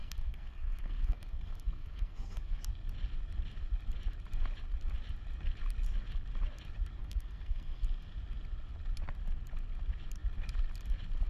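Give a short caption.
Wind buffeting the microphone of a camera mounted on a fast-moving e-bike, with frequent clicks and rattles from the bike jolting over a forest dirt trail.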